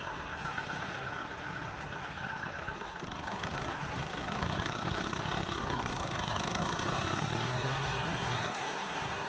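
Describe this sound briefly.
Kubota M6040SU tractor's diesel engine running under load as it pulls a mounted disc plough through stubble, growing louder over the stretch, with a wavering whine riding over the engine.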